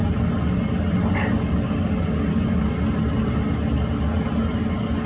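KONE KSS220 hydraulic elevator car travelling down: a steady low hum and rumble of the ride, with a faint short tick about one and a half seconds in.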